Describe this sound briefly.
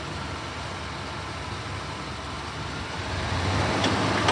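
Truck engine idling steadily.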